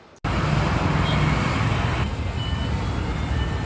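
Street traffic noise: a steady rumble of passing vehicles that starts abruptly about half a second in.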